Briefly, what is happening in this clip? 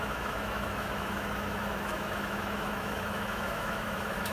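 Diesel engine of a Volvo heavy-haulage tractor unit running steadily at low revs as it crawls forward with an oversize load, a steady low rumble with a constant hum.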